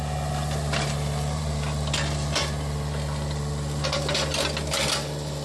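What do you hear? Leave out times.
Yanmar mini excavator's diesel engine running steadily while it works its hydraulics, with scattered sharp knocks and cracks as the bucket breaks through felled oil palm fronds and soil.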